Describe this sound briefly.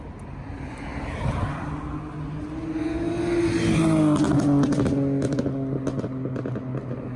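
Cars passing on the road alongside. A steady traffic hum runs throughout.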